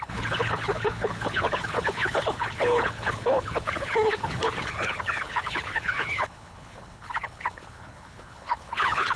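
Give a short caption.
A flock of Cornish cross meat chickens clucking and chirping, many short calls overlapping.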